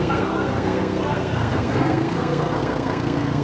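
A motor vehicle engine running steadily with a low hum under crowd chatter. It cuts off suddenly at the end.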